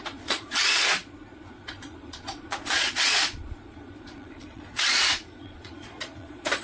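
Cordless driver backing screws out of a plastic battery-pack case: four short runs of the motor, each about half a second long, with small handling clicks between them.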